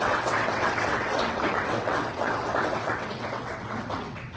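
A small group of people applauding, a dense patter of many overlapping hand claps that dies away near the end.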